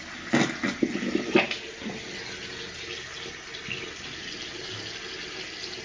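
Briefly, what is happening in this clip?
Water running steadily in a bathroom.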